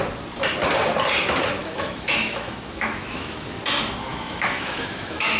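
Pittsburgh hydraulic floor jack being pumped with its long handle to raise a car, its metal handle socket and linkage clanking with each stroke, about one clank a second.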